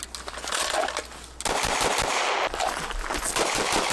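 Rapid strings of 9 mm pistol shots from a SIG M18. The shots come in quick succession, with a short lull about a second in, then fast firing resumes and runs on.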